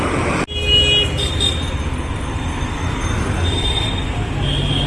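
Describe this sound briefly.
Busy road traffic: steady engine and road noise of passing vehicles.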